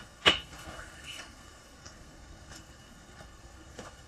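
A plastic dish soap bottle and a glass soap dispenser being handled: one sharp click about half a second in, then only faint soft sounds as the soap is poured.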